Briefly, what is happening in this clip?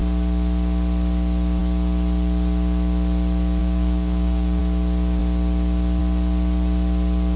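Steady electrical mains hum with a buzzy stack of overtones, over a layer of hiss; no voices or room sounds come through.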